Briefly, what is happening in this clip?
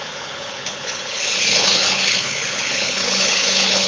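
Wood lathe spinning a wooden spindle while a hand-held turning chisel is pressed into it in repeated passes.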